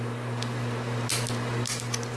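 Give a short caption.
A few sharp little clicks and ticks of fingers and nails working at a small plastic phone loudspeaker module, peeling off its protective film. A steady low electrical hum runs underneath.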